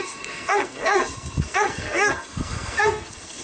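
Short animal calls repeated about every half second, eight or so in all, each one brief and rising then falling in pitch.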